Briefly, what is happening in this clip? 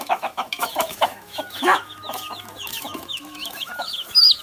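Domestic chickens.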